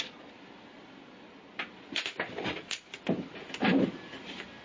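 Sharp clicks and crackles as an alligator clip snaps onto the positive terminal of a 12 V motorcycle battery, dead-shorting it through a thin insulated wire that quickly overheats and starts to smoke. The crackles come in a quick irregular run, the loudest about four seconds in.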